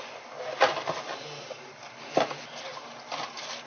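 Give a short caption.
Hands working with a plastic food storage box and fresh greens.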